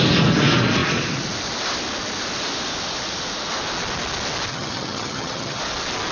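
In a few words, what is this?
wind noise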